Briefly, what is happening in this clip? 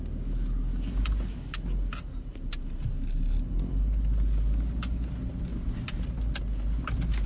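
Jeep driving on a rough trail: a steady low rumble from the engine and tyres, with frequent irregular rattles and clicks.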